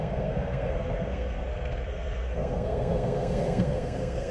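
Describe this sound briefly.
Wind rushing over the microphone of a handlebar-mounted camera on a road bike at speed, over a constant rumble of tyres on asphalt; the wind noise swells and eases in waves.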